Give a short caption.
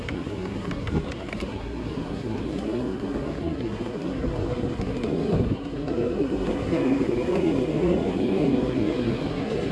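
Ocean surf breaking and washing up the sand, with wind buffeting the microphone.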